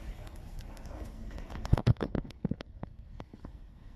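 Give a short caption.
Background voices of people talking, not close to the microphone.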